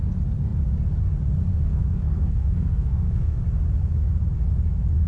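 Wind buffeting the camera microphone: a loud, steady low rumble that wavers without any pitch.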